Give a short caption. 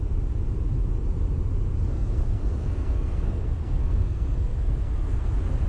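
Ocean surf breaking steadily on a beach, mixed with constant wind buffeting the microphone as a deep rumble.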